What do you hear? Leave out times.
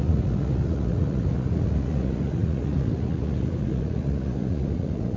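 Heavy surf on a storm-roughened sea: waves breaking offshore and washing up the sand, heard as a steady low rumble that swells slightly now and then.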